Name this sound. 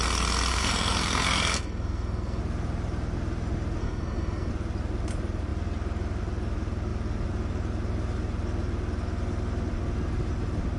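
welder engine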